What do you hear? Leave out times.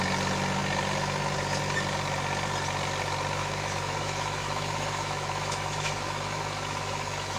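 Escort tractor's diesel engine running steadily under load while pulling a disc harrow.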